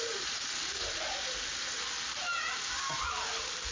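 Diced char siu pork frying in a cast iron skillet of thickening sauce: a steady sizzle, stirred with a spatula. The sauce looks like it is starting to burn on the pan.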